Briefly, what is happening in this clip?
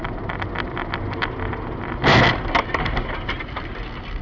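A car crash picked up by a dash cam: vehicle noise with sharp cracks.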